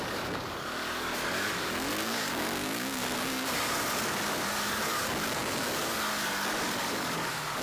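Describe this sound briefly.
Enduro dirt bike engine heard from the bike's own on-board camera, revving up and down again and again as the rider works the throttle and gears, over a steady rushing noise.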